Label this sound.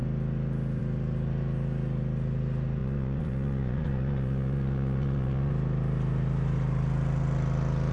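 lawn mower engine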